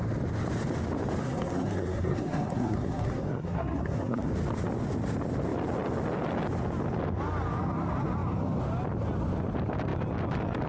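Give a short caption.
Jet boat running at speed across a lake, its engine and water noise loud and steady, with wind buffeting the microphone. A few brief cries from the riders rise above it.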